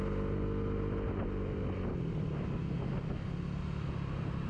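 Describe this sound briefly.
Motorcycle engine running under way over a steady rush of noise.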